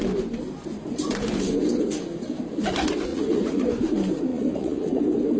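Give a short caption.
A flock of domestic pigeons cooing continuously, many overlapping low coos.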